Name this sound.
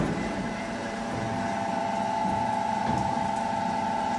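grinder motor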